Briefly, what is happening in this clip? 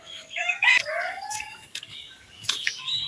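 A rooster crowing.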